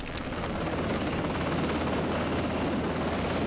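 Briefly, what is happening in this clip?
Navy Seahawk helicopter hovering.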